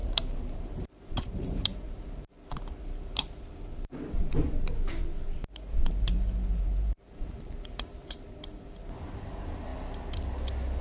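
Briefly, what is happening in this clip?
Handling a Xiaomi Redmi Note 10 smartphone's disassembled parts: sharp plastic clicks and snaps as a plastic pry tool works at the board connectors and the motherboard is lifted out.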